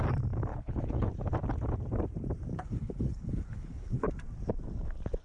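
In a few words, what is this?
wind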